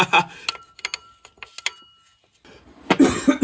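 A man laughing briefly, a few light clicks, then coughing and spluttering near the end after grit falls into his open mouth.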